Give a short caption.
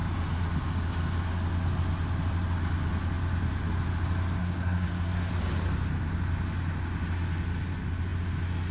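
Diesel engine of a LiuGong padfoot soil-compactor roller running steadily as the machine works over loose soil, with a steady low hum.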